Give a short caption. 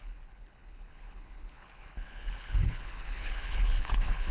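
Rushing surf and splashing whitewater around a kayak riding breaking ocean waves, with a low rumble throughout.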